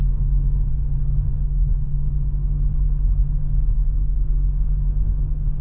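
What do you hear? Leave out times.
RV being driven at highway speed: a steady engine drone over road rumble.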